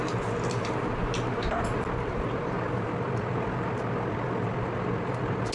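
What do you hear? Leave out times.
Two short knocks and a few faint ticks from a hot glue gun and thin wooden sticks being handled on a work surface, over a steady low hum.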